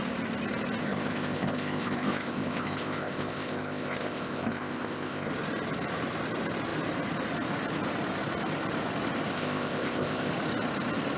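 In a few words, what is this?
crawler tractor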